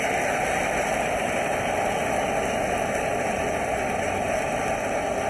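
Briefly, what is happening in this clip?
Spinning lotus ground-fountain firework spraying sparks with a steady rushing hiss.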